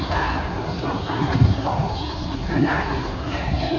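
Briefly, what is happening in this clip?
A Friesian horse trotting in harness and pulling a four-wheeled carriage over arena sand.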